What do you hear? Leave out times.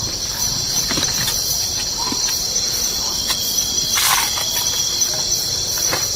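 Forest insects keep up a steady, high-pitched chorus. A few faint clicks and knocks sound over it.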